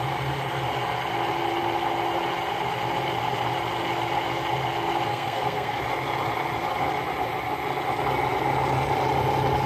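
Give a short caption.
Handheld immersion blender's motor running steadily in a tall plastic cup, blending egg yolk, mustard and olive oil as the mixture emulsifies and thickens into mayonnaise. The sound grows slightly louder as it goes on.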